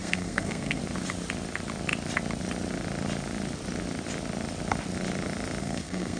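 Kitten purring faintly and steadily while being stroked, a low rumble that swells and eases in a slow, regular rhythm.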